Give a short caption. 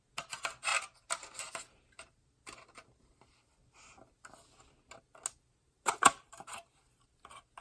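Scissors snipping through a thin plastic candy-kit tray, with crackles and clicks from the plastic being handled.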